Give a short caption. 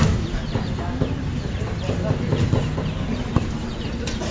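Futsal ball being kicked.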